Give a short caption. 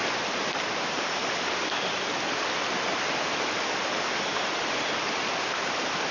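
A rain-swollen mountain stream rushing over rocks.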